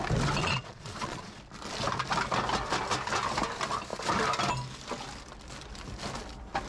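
Empty drink containers, cans and glass bottles, clinking and clattering against one another as they are rummaged through and handled, with many quick sharp knocks close together.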